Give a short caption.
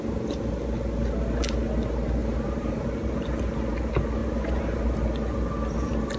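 Pomelo segments being peeled and eaten: scattered small clicks and crackles of the membrane tearing and of biting and chewing, over a steady low hum.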